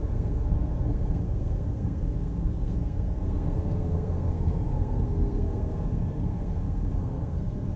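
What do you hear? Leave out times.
Volvo XC90 D5's four-cylinder twin-turbo diesel and its tyres heard from inside the cabin while driving: a steady low rumble with an engine note that rises and falls gently.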